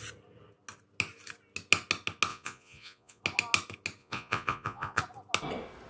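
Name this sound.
spoon stirring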